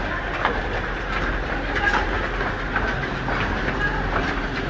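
Many people's running footsteps on concrete stairs: a continuous, overlapping patter of footfalls from a group climbing the steps together.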